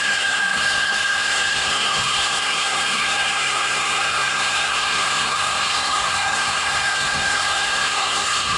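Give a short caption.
Electric motor of a truck-mounted rig starting up and running steadily, driving an uncovered roller chain and sprockets.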